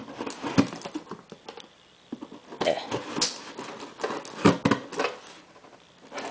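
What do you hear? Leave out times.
A knife blade slicing through clear packing tape along the seam of a cardboard box, with irregular scraping and tapping as the blade and hands work over the cardboard.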